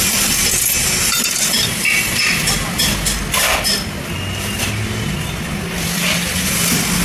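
A handful of light metallic clicks and taps as a steel rule and a square are set down and shifted on a welded steel plate, bunched between about a half and three and a half seconds in. A steady low hum runs underneath.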